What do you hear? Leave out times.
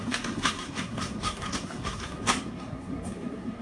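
A 2x2 puzzle cube's plastic layers being turned by hand during a solve.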